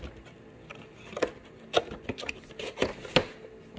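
Cardboard and clear-plastic display box being handled and turned over: scattered taps, knocks and rustles at irregular intervals.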